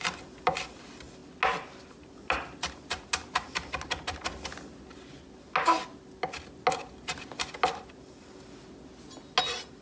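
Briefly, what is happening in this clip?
Kitchen knife finely chopping garlic cloves on a wooden cutting board.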